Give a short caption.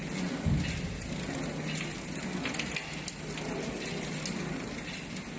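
Light metallic clicks and taps as screws and a bracket are fitted by hand to a stainless-steel conveyor frame.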